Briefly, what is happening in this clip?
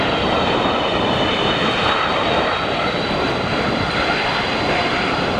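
Boeing 757-200 jet engines running as the airliner taxis.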